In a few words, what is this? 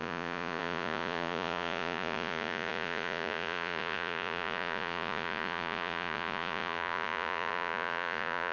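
truck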